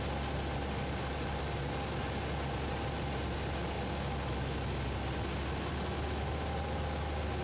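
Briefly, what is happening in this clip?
Light airplane's engine and propeller running steadily in cruise, heard inside the cabin as a constant drone with airflow hiss.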